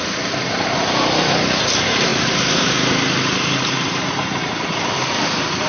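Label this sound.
vehicle engine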